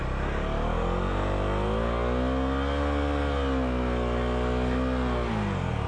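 Bajaj Dominar 250's single-cylinder engine revving as the motorcycle rides through a muddy, waterlogged track. The engine note climbs for about two seconds, holds, then eases back down near the end.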